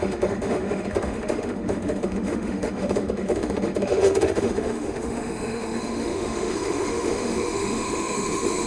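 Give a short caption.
Benchtop drill press running, with knocks as a steel square tube is shifted on its table.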